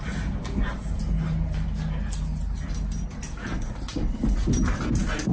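Two dogs playing, heard in slow motion: low muffled scuffling, then a run of short low thuds in the second half, the loudest about a second before the end.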